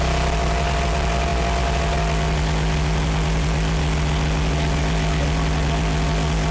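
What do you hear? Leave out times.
A 15 HP 420cc single-cylinder gas engine running at steady speed, driving the pressure washer pump, with water jetting from the gun into a plastic bucket.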